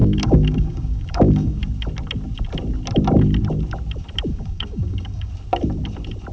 Rain on Wire Fence, Hanley Swan, Worcestershire, UK - Rain on Wire Fence
I imagine every Field Recordist tries their hand at attaching contact mics to a tight wire fence. Here is my version during a heavy summer rainstorm. The location is Wood Street an ancient drovers road.